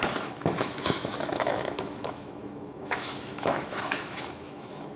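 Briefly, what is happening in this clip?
Paper pages of a picture book being turned and handled: rustling with a few crisp flicks, in two bouts.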